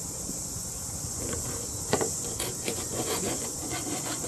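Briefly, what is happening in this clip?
Steady high-pitched chirring of insects, pulsing rapidly.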